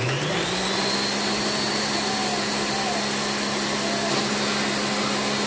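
Ninja countertop blender's motor spinning up with a rising whine over the first second, then running steadily as it blends oil, onions and spices into a paste.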